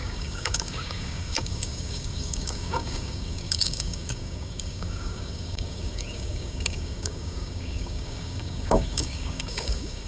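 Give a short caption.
Small metal clicks and clinks of a fishing snap swivel and lure hardware being handled by hand during a lure change: a few sharp clicks over a steady low rumble.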